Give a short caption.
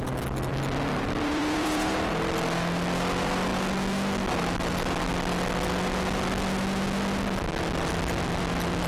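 Skip Barber race car engine running loud and close.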